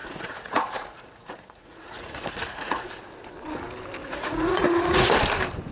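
E-bike rattling and its tyres crunching over a rough sandy trail, with scattered knocks. A brief low whine from the bike rises and levels off about four seconds in, and a loud scrape about five seconds in.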